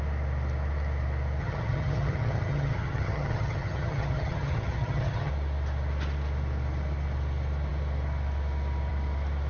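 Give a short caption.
Heavy diesel engine of an earthmoving machine running steadily, with an even, regular low pulsing.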